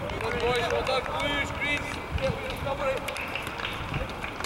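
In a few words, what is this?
voices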